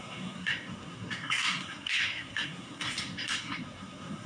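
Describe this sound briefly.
Hollow plastic building blocks clicking and clacking as they are handled and pressed together, an irregular series of light clicks.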